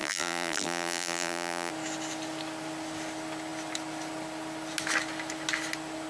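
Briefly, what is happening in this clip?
Rubbing and scraping handling noise as a hand works right over the camera to zoom in.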